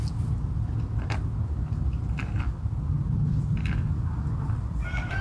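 Leopard tortoise biting and chewing its food: soft, separate crunching bites about once a second. Near the end a rooster starts crowing in the background.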